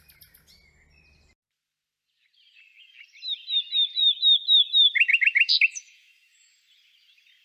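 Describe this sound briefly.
Common nightingale singing.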